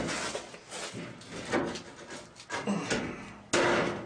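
A notched 2x4 wood block being knocked into place between steel wall studs at floor level: a run of wooden knocks and thuds, the two loudest near the end.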